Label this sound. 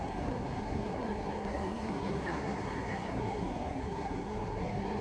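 go-kart engine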